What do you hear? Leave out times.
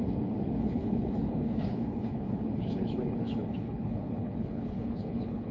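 Elizabeth line Class 345 train running through a tunnel, heard from inside the carriage.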